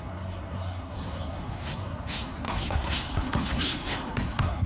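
Shuffling, scuffing footsteps on a marble floor. They start about halfway through as a quick run of scrapes and taps, and the sharpest taps come near the end.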